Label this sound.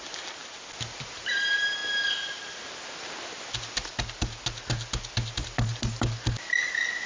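wooden knocking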